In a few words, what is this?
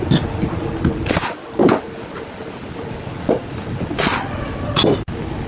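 wood knocks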